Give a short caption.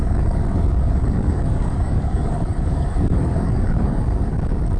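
Boat engine running steadily at speed, with a thin, steady high whine over a low rumble.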